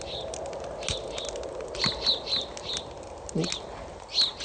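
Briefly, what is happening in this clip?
A small bird chirping in short high notes, several quick chirps at a time in a few clusters, over a scatter of sharp clicks and ticks.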